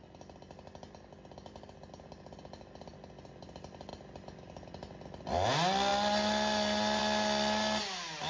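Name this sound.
chainsaw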